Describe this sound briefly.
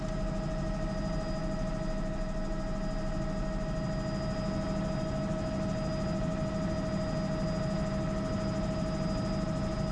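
Helicopter engine and rotor, heard from inside the cabin: a steady low rumble with a constant high whine, as the helicopter lifts off and climbs.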